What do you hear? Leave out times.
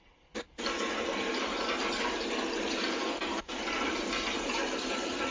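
Plastic cap compression-moulding line machinery running, a steady mechanical clatter with a faint steady hum, broken by two short abrupt gaps.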